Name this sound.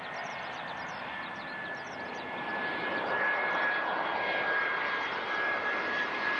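jet airliner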